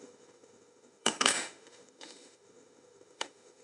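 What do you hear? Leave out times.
A Canon EOS 650D DSLR being taken apart by hand to replace its LCD screen.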